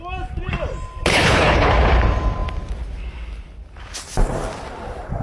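Mortar firing: a single loud blast about a second in, fading out over the next second or so. A smaller sharp bang follows about three seconds later.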